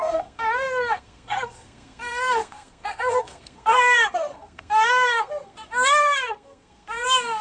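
Infant crying in a string of short wails, about one a second, each rising and then falling in pitch.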